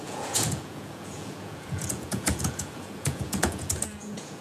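Typing on a computer keyboard: irregular key clicks with short pauses between runs.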